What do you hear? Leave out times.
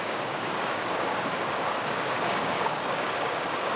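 A rocky mountain stream rushing over boulders and small cascades, a steady, even rush of water.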